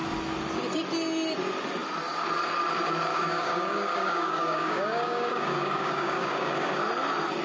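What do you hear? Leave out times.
Electric kitchen blender running steadily, grinding moringa leaves with rice-washing water, with people's voices in the background.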